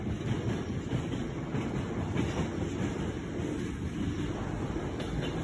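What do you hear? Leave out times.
A train passing on the tracks alongside, rumbling and clattering.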